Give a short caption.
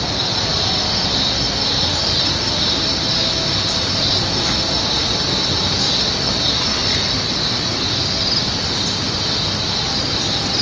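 Night-time insect chorus: a steady high trilling.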